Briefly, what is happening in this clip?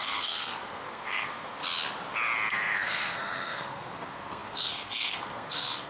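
Birds calling.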